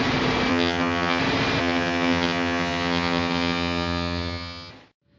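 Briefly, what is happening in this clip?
Heavy farm machinery at work on corn silage: a steady, loud drone from a forage harvester and a Tatra 815 Agro truck while chopped corn is blown into the truck's body.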